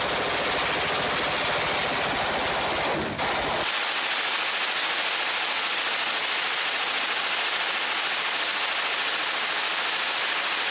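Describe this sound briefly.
Suppressed belt-fed light machine gun firing long, sustained automatic bursts, the shots running together into one continuous rattle. The suppressor is hot enough to glow. The sound jumps abruptly in loudness and tone several times.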